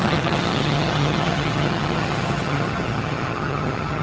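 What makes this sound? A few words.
fire engine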